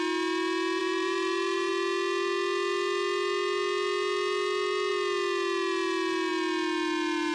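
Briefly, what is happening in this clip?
Japanese civil-protection armed-attack warning siren (the J-Alert war siren), loud and steady.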